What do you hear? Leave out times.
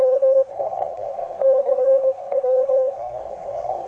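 Morse code (CW) heard through a Hendricks PFR-3A QRP transceiver: a single mid-pitched tone keyed on and off in dots and dashes, over steady hiss from the receiver.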